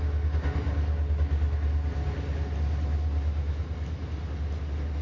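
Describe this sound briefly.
Two C-class diesel-electric locomotives hauling a container freight train.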